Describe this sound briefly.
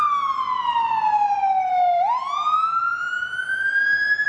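Ambulance siren on a slow wail: the pitch climbs quickly.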